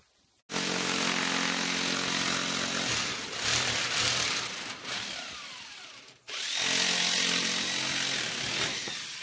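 Power drill drilling the heads off rivets in a caravan's cladding panel. It runs in two long stretches, starting abruptly about half a second in and stopping briefly about six seconds in before starting again.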